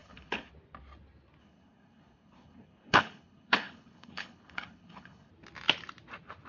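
Machete blows chopping into a bamboo tube: sharp knocks, the two loudest a little over half a second apart near the middle, then a quick run of lighter knocks near the end.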